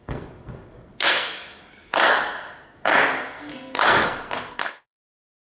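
Slow hand claps echoing in an empty theatre auditorium: two soft claps, then loud ones about a second apart, the last few coming quicker. They stop abruptly a little after four and a half seconds in.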